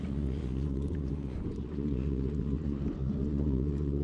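A boat's engine running steadily, a low drone with an even, unchanging pitch.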